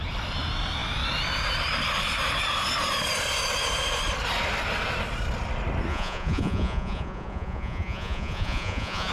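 Arrma Kraton 6S BLX RC monster truck on a full-throttle speed run, its brushless motor and drivetrain whining. The whine rises in pitch as it accelerates, holds for a few seconds, then fades. A second rising whine comes near the end.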